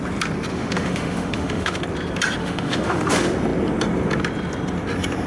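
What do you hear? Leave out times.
A steady low mechanical hum, with many small clicks and rustles of electrical wires being handled and pushed through a rubber grommet.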